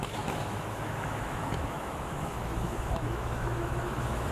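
Steady low rumble of vehicle engine and road traffic noise, with a continuous low hum and a few faint clicks.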